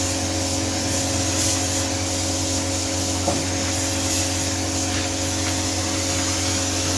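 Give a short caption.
Gravity-feed air spray gun hissing steadily as it sprays paint onto a car panel.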